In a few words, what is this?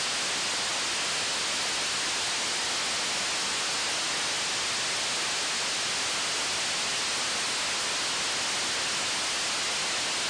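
rocket engine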